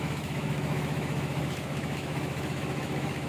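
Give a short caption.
Bandsaw sawmill running, its blade cutting lengthwise through a log, with the steady drone of the mill's motor.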